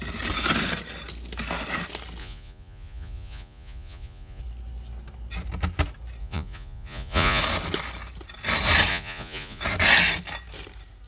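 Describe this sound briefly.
A metal scraper digging and scraping into thick freezer frost build-up, in repeated irregular strokes that come in runs with brief pauses.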